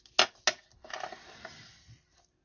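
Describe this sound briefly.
Paper being folded and creased with a bone folder on a cutting mat.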